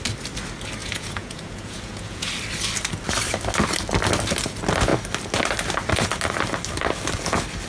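Thin clear plastic film crinkling and crackling as it is lifted and folded by hand, starting about two and a half seconds in.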